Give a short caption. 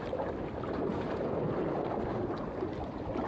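Strong wind buffeting the microphone over the steady wash of choppy sea waves against the rocks.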